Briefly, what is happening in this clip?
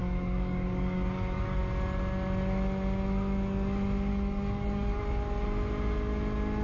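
Supercharged Honda K20 inline-four in an old Honda Civic, heard from inside the cabin under hard driving.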